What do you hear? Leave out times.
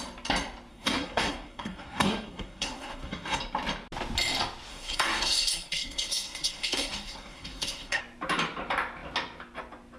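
Plywood cabinet panels being handled and fitted together by hand: irregular wooden knocks and thumps, with scraping and rubbing as the panels are slid and clamped into place.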